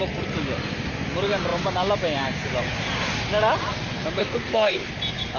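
Voices talking intermittently over a steady low rumble from the street.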